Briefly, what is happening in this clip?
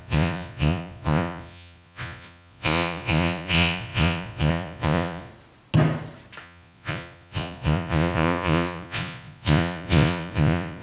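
Wooden clay mallet pounding a lump of clay flat on a wooden work table to make a slab.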